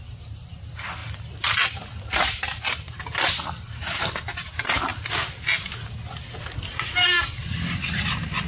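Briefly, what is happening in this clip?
Machete chopping and splitting bamboo poles.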